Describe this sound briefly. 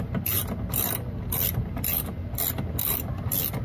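Hand ratchet with a 10 mm socket working the screws of a car door panel.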